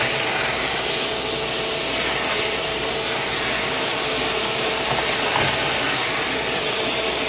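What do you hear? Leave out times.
Shark vacuum running with its crevice tool: a steady rush of suction with a motor whine, and scattered crackling clicks of confetti and glitter being sucked up the nozzle.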